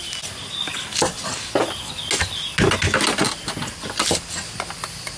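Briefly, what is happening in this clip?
Kitchen knife chopping yardlong beans on a wooden chopping block.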